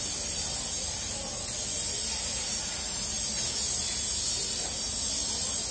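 A steady hiss of background noise, even and unbroken, with no distinct knife strokes standing out.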